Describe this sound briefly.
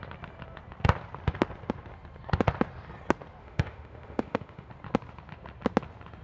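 Aerial firework shells bursting.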